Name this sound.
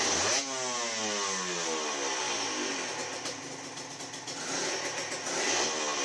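motorcycle engine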